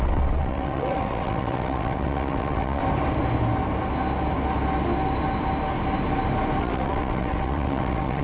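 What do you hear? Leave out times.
Articulated city bus's engine and drivetrain running under way, heard from inside the passenger cabin.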